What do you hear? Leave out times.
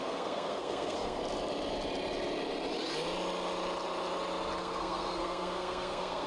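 Traxxas TRX-6 6x6 RC truck's electric motor and gears whining as it drives over dirt.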